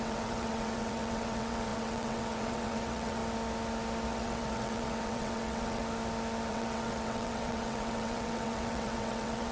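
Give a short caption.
Steady electrical hum with a faint hiss and no other sound: the background noise of the recording.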